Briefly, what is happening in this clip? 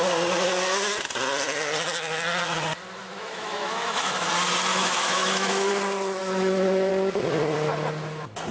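Rally car engines revving hard, their pitch rising and falling as the cars drive through gravel corners. Several cars are heard in turn.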